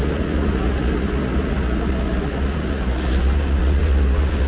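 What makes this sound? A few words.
room ambience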